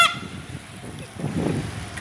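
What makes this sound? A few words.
air horn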